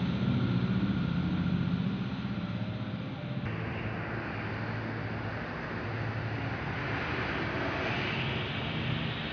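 Steady low engine hum over background noise, changing abruptly about three and a half seconds in.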